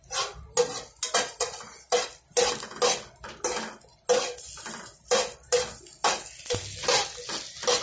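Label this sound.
stirring spoon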